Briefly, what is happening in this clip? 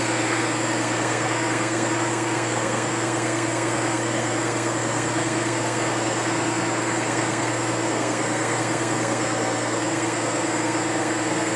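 Vehicle engine running steadily at low speed in first gear, heard from inside the cab.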